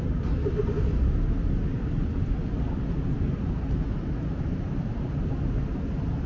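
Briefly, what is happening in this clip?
Steady low rumble of city street traffic.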